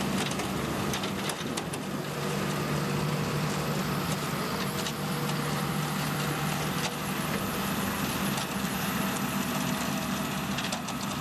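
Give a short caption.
New Holland TM165's six-cylinder diesel engine running steadily under load as it pulls and drives a twin-row sugar beet harvester, with the harvester's beet-handling machinery clattering and knocking throughout.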